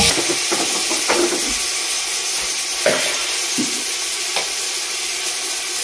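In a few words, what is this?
frying food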